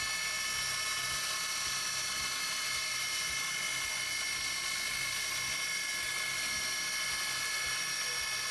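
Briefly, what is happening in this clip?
ProtoTrak DPM3 CNC bed mill's spindle running and its engraving cutter cutting into a metal bar: a steady whine of several high tones over a low, pulsing hum.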